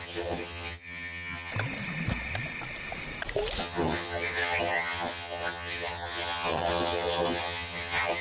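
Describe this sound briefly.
Pondside ambience: a steady high drone with many short falling chirps, over light trickling and small splashes and clicks as a soft frog lure is cleared of weed, cast and cranked back on a baitcasting reel.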